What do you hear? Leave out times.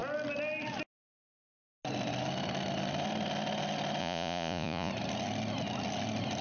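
Supercharged pulling truck's engine at full throttle during a pull.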